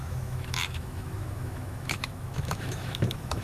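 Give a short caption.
Metal clinking and rattling of the rocker arm assembly on a Honda F22B1 VTEC cylinder head as it is worked loose by hand and with a wooden mallet handle.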